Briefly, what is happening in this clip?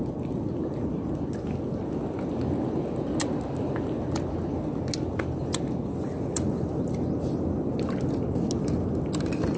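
Sea urchin shell being cracked and picked apart by hand: scattered sharp clicks.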